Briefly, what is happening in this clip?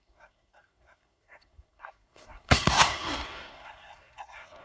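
Hunting dogs barking in short, repeated calls.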